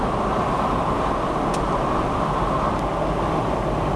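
Steady road and engine noise heard inside a car's cabin while driving at speed, a dense low rumble with two faint high ticks in the middle.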